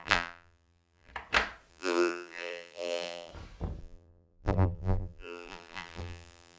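Metal lever handle of a wooden door being pressed and rattled, with sharp clicks and thuds against the door: a couple of separate tries near the start and a quick cluster of thuds about four and a half seconds in. A muffled voice-like sound comes in between.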